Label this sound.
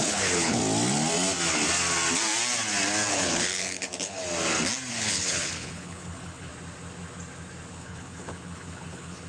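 dirt bike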